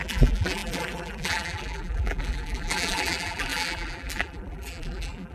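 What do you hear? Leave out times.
Footsteps crunching on icy snow while a metal tube gate is moved and set in place, with scattered knocks and clinks from the gate.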